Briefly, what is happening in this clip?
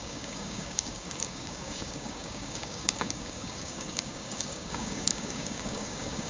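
Small wood fire crackling inside a clay fireplace, with irregular sharp pops over a faint steady hiss.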